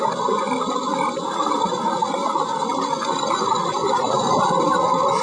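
Steady crackling underwater noise picked up by a camera filming on a reef, with no single distinct event standing out.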